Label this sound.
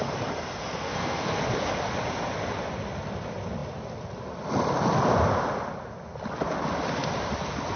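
sea waves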